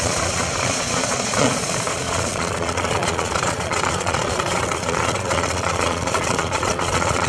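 Drag race car engines idling loudly at the starting line. From about two seconds in, the idle turns lumpy with rapid, irregular pops.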